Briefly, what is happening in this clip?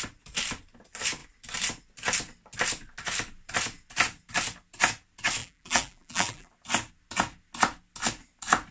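Large kitchen knife dicing celery on a plastic chopping board.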